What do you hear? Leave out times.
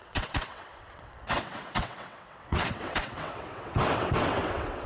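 Pistol-caliber carbine, an AR converted with a Stern Defense AD9 kit, fired in fast strings of shots, often doubles, at a stage's targets. Some hits ring off steel plates.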